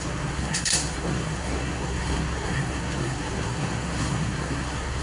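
A sharp click about a second in and a fainter one later as the metal stand of an artificial Christmas tree is fastened with its small lock, over a steady low hum.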